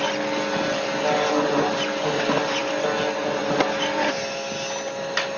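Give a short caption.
Benchtop hollow-chisel mortiser running with a steady motor hum while its square chisel is plunged into wood, with scattered sharp knocks from the cutting.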